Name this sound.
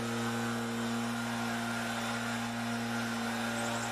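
machine hum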